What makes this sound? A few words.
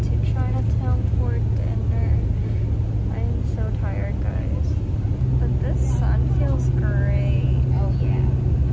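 bus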